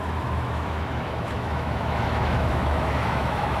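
Steady low mechanical hum under a faint even rush, with no distinct events.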